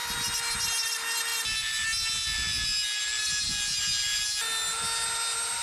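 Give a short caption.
Dremel rotary tool running at high speed, grinding through the gelcoat of a fibreglass hull down to the glass to prepare it for an epoxy bond. A steady high whine over rough grinding, its pitch sagging slightly under load and jumping abruptly a few times.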